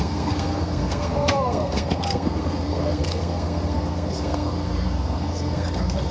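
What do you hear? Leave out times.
Steady, loud whining drone of a parked jet airliner running on the apron, with scattered sharp clicks and snatches of voices over it.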